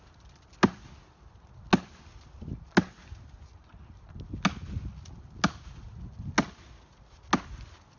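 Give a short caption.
Fiskars X15 short chopping axe biting into a fallen tree trunk.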